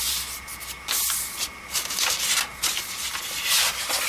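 A sheet of paper being folded and creased by hand on a cutting mat: rustling and sliding, with a few sharp crackles as the fold is pressed down.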